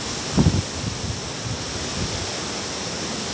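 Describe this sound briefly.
Steady rushing of a tall waterfall spilling down stepped rock faces in white spray.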